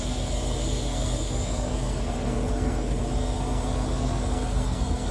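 Diesel engine of a 140-tonne railway breakdown crane running steadily: a constant low drone with a steady hum above it.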